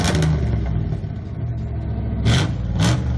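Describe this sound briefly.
Pontiac Firebird engine idling with a low rumble through its dual exhaust, revved hard in short bursts several times.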